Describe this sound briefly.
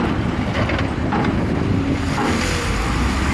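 Heavy diesel construction machine running steadily.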